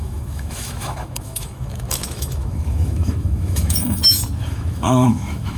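Steel hand tools (wrenches and sockets) clinking against each other, with a few light clicks and one sharp, ringing metallic clink about four seconds in, over a low rumble of handling and movement.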